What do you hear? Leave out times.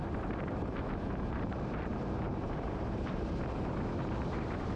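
Mercury outboard motor running steadily at speed, pushing the boat across the water, under heavy wind buffeting on the microphone and the rush of the wake.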